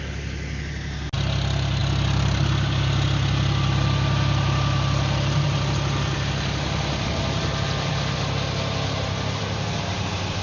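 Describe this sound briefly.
John Deere 5045 D tractor's three-cylinder diesel engine running steadily under load as it pulls a rotavator through flooded paddy mud.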